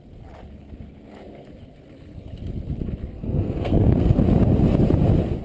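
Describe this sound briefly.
Wind buffeting a helmet-mounted microphone and mountain-bike tyres rumbling over a dirt trail on a fast downhill run.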